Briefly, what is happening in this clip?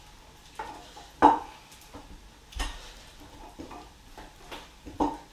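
Wooden rolling pin rolling out flatbread dough on a wooden chopping board.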